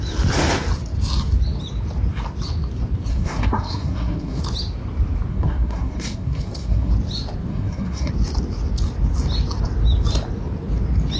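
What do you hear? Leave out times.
Mixed-breed dog chewing napa cabbage leaves.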